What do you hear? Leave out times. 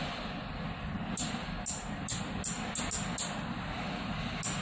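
Small electromechanical relay module clicking on and off repeatedly as its contact is triggered.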